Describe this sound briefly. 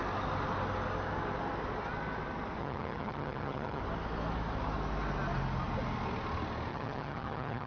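Street ambience on a town square.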